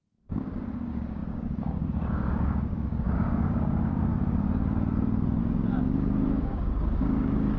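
FKM Slick 400's 400cc single-cylinder, liquid-cooled, CVT-driven engine running as the scooter pulls away and gathers speed: a steady low drone that begins about half a second in, climbs slightly in pitch, dips briefly about seven seconds in, then picks up again.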